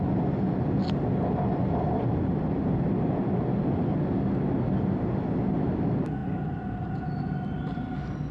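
Subway car running, heard from inside the car: a loud, steady low rumble of the train on the rails. About six seconds in the rumble drops a little and a steady whine comes in over it.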